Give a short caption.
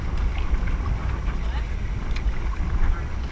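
Raft paddles dipping and splashing in the river as a crew paddles an inflatable raft, with wind buffeting the microphone throughout.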